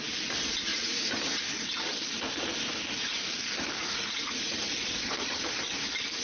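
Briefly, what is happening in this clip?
Mixed vegetables sizzling in a hot wok as they are stir-fried, with a steady hiss and many scattered clicks and scrapes of the utensil tossing them against the wok.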